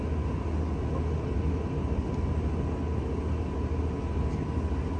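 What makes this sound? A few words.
engine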